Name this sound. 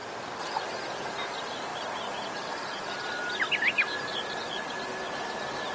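songbird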